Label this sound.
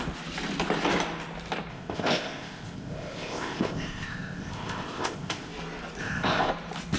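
engine moving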